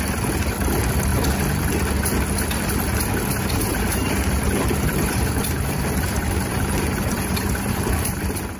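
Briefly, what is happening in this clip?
An engine running steadily, with faint light clicks over it.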